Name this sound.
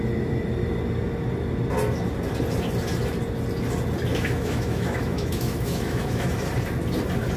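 water tap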